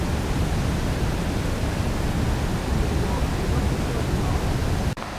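Waterfall and white water rushing steadily over rocks, a full, even hiss. About five seconds in it cuts abruptly to a quieter, more distant rush of the river.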